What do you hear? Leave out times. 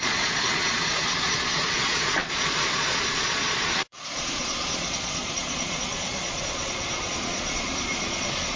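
Large sawmill band saw running and cutting lengthwise through fresh timber: a steady, loud, hissing whir of the blade in the wood.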